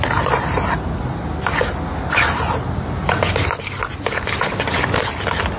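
Metal spoon scraping and clicking against a stainless steel pot while stirring thick mashed potatoes, in quick, irregular strokes.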